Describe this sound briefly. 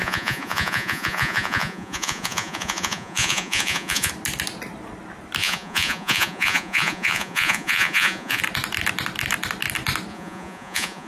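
Typing on a KBDFans Tiger80 mechanical keyboard with lubed Ashkeebs Auralite switches, a polycarbonate plate, PBT keycaps and no foam inside.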